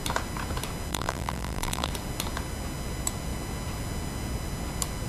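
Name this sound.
computer keyboard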